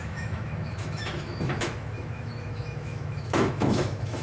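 Hard plastic snorkel body knocking and scraping against a car's front guard panel as it is fitted into place, with a few soft clicks and two louder knocks about three and a half seconds in.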